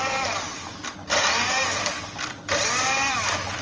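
Electric hand blender pureeing softened boiled tomatoes in a metal pot, running in three bursts with two brief breaks, its motor whine rising and falling in pitch within each burst as the blade meets the chunks.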